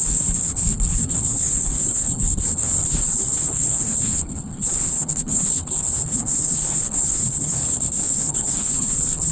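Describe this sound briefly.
Insect chorus, such as crickets, singing one steady, unbroken high-pitched note.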